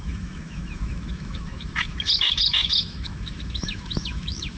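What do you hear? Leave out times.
A bird calling.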